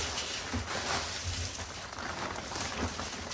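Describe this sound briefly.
Dry multi-purpose sand pouring out of a bag into a steel 55-gallon drum packed with tubing, a continuous granular hiss with the bag's plastic crinkling and a few light knocks.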